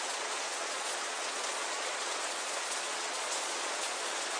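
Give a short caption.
Heavy rain falling steadily: an even hiss of countless drops with no let-up.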